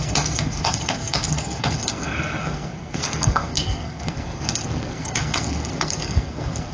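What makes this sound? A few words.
dough patting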